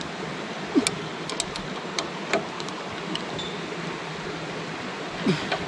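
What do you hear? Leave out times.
Steel wrenches clicking and scraping on a brass fitting as it is tightened.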